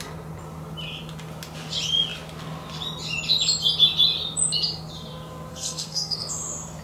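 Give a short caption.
Clicks and knocks of hands handling plastic wireless-receiver packs and plugging a 3.5 mm jack cable, over a steady low hum, with high chirping sounds between the clicks.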